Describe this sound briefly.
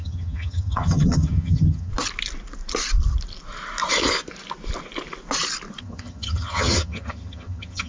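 Close-up eating sounds: a steel spoon clinking and scraping against a steel plate of rice and egg fry, and mouth chewing, in a run of short, sharp clicks.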